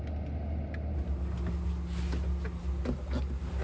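Rear-mounted diesel engine of a double-decker coach idling with a steady low rumble and hum, heard from the coach's stairwell with the door open.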